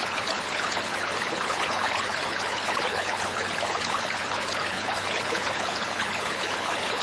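Shallow forest stream running over a gravel bed: a steady rush of flowing water, with one brief click about three seconds in.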